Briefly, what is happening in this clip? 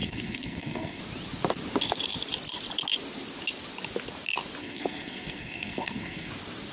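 Soft, scattered clicks and rustles of hands unhooking a spinner lure from a small pike's jaw, with a few sharper clicks standing out.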